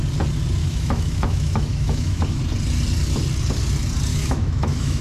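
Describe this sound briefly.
Steady low rumble of street traffic and engines.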